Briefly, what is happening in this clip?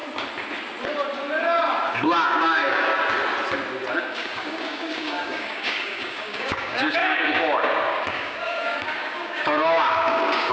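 A basketball bouncing and thudding on a concrete court, with scattered impacts among players' shouts and voices.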